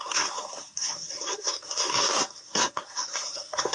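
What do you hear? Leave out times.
Clear plastic zippered bag being unzipped and handled as a cardboard toy box is slid out of it.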